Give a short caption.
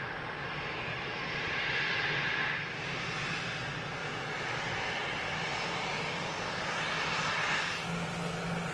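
Business jet turbofan engines at taxi power, a steady whine over a rush of air.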